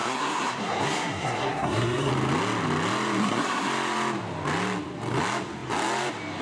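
Monster truck engine revving hard, its pitch repeatedly rising and falling as the throttle is worked, dropping off briefly a few times in the second half.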